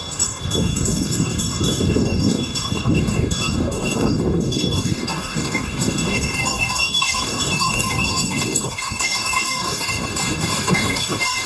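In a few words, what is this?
goat bells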